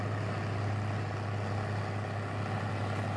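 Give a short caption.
Diesel engines of a Massey Ferguson 1155 and an International 956 XL tractor hitched in tandem, running hard under full load as they drag a pulling sled.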